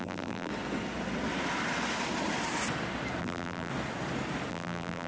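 Two-car Tatra T3 tram set running toward the microphone: a steady rumble with wind on the microphone. A hiss builds about one and a half seconds in and cuts off sharply about a second later, and a low steady hum sets in soon after.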